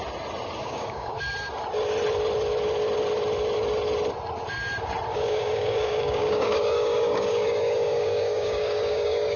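Small electric drive motor and gearbox of a radio-controlled dump truck whining steadily as it drives, in two stretches with a short break about halfway through.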